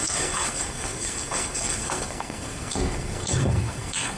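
Close-miked chewing of fried food: soft, irregular wet clicks and smacks from the mouth, with a faint low thud a little after two and a half seconds in.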